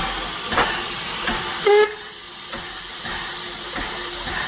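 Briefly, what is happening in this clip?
W24 Calbourne, an Adams O2 class 0-4-4 tank engine, working a train, heard from a carriage behind it.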